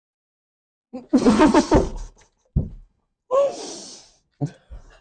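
Breathy vocal sounds from a person: a loud, short exclamation about a second in, then a sigh-like exhale, with a soft knock between them and a few light clicks near the end.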